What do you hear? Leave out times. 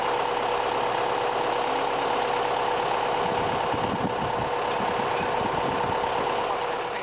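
Diesel farm tractor engine idling steadily with a constant droning note.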